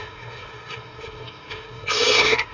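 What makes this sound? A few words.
owlet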